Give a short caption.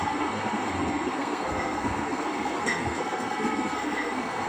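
Steady background rumble and hiss.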